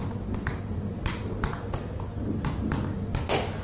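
Laptop keyboard typing: irregular key clicks, a few a second, with one sharper keystroke about three and a half seconds in.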